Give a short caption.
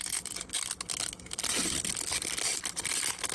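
Foil wrapper of a hockey trading-card pack crinkling and tearing as it is ripped open and the cards are pulled out.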